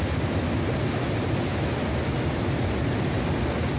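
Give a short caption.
Steady rushing of a mountain river's flowing water, an even noise with no breaks.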